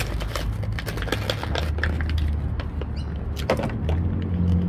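Plastic blister packaging of a diecast model car being cracked open and handled: a run of small clicks and crackles, with one sharp snap about three and a half seconds in.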